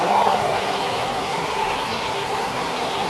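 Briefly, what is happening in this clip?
A honey bee colony humming steadily, with short high bird chirps now and then.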